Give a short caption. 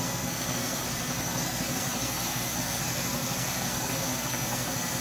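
Atlas 10-D metal lathe running steadily, its four-jaw chuck spinning while the tool turns a brass cross feed nut, an even mechanical hum throughout.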